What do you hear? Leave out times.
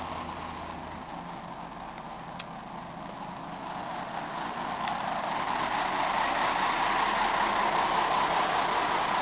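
Caterpillar 980C wheel loader's diesel engine running steadily.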